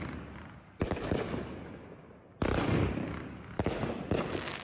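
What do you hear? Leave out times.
Bright Star 'Fo' Show' 500 g, 30-shot fan-pattern firework cake firing.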